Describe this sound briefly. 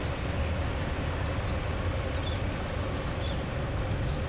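Steady outdoor rumble of distant road traffic.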